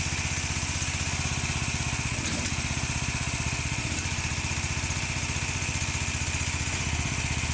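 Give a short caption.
Small engine of a tracked mini dumper running steadily, powering the hydraulics that raise the scissor lift and tip the hopper.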